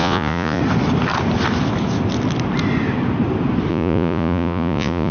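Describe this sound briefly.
Steady outdoor background rumble with a few light clicks and rustles as a spiral notebook is handled and brought into view.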